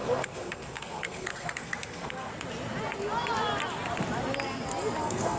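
Badminton doubles rally: a quick, irregular run of sharp clicks from rackets striking the shuttlecock and players' shoes on the court, with a few short shoe squeaks midway.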